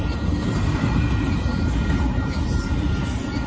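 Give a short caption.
Union Pacific double-stack intermodal freight train rolling past at a grade crossing: a steady, continuous rumble and clatter of wheels on the rails as the container well cars go by. A thin, steady high squeal from the wheels runs over the rumble.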